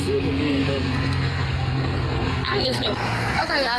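A car engine idling with a steady low hum, with voices talking indistinctly over it. The hum drops away near the end.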